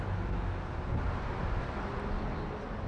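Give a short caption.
Street traffic ambience.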